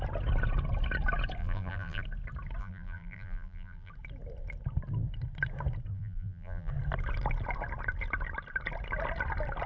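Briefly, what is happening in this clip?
Water gurgling and sloshing over a camera held under the surface, heard muffled with a low rumble. The sound comes and goes in surges as the camera moves through the water.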